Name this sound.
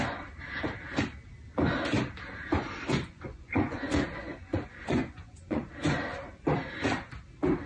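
hand taps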